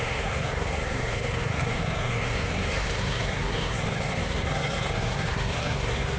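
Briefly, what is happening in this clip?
Diesel locomotive engine of a freight train running with a steady hum, with a few faint high clinks now and then.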